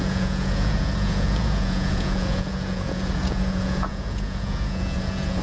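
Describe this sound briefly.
Vehicle engine running with a steady low hum as it drives slowly along a rough gravel and stone road, tyres rolling over the stones.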